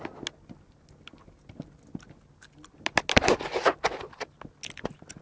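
Footsteps and ball touches on artificial turf: scattered sharp taps and thuds at an irregular pace, with a louder burst of noise about three and a half seconds in.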